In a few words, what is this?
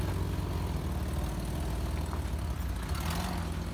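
SUV engine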